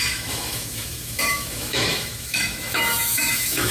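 A string of about seven sharp, ringing clinks of a utensil against cookware, over the steady sizzle of okra frying in a skillet.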